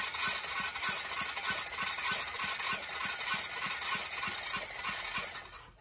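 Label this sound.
engine cranking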